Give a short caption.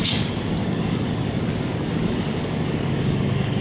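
Steady low rumble of outdoor background noise.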